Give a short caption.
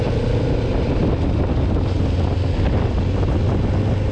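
Kawasaki Ninja 500R's parallel-twin engine running steadily at cruise, with wind rushing over the microphone.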